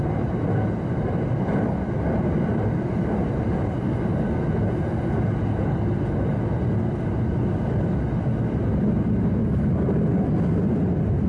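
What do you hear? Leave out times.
Steady running noise of a Rapid Marine Liner electric train heard from inside a passenger car at speed: a continuous low rumble of wheels on rail and car body.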